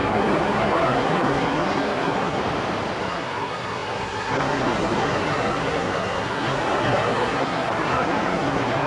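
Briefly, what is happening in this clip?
Gentle surf washing on a sandy shore, a steady rushing noise that swells and eases slowly, with some wind on the microphone.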